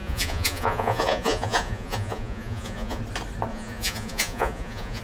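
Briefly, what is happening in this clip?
Cut ceramic tile pieces and a tape roll handled on a table while the pieces are taped together into a box.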